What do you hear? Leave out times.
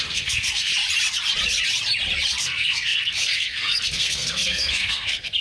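A flock of budgerigars chattering and chirping continuously, a dense overlapping mass of high chirps.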